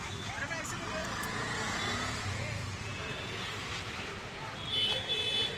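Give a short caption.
Busy street ambience: indistinct chatter from a crowd of people, with traffic noise underneath.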